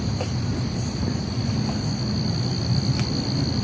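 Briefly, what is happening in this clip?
Crickets trilling steadily in a high, unbroken tone.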